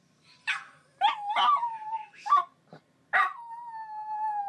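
West Highland white terrier howling: a few short yips and yowls, then one long drawn-out howl starting a little past halfway that slowly sinks in pitch.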